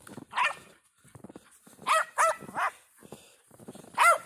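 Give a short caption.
Jack Russell-type terrier barking in play as it chases a ball.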